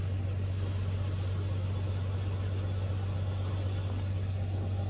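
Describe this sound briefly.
Motor vehicle engine running at a steady low drone, with no change in speed.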